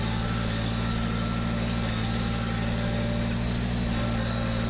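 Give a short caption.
Kubota BX1880 compact tractor's three-cylinder diesel engine running steadily at an even speed while the tractor is driven, with a thin high whine over the engine note.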